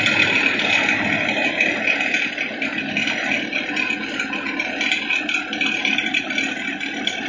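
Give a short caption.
Steady machine hum with a high whine in it, with light metallic handling clicks and rattles as waveguide parts of a microwave test bench are worked by hand.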